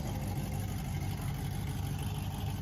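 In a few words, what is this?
car engine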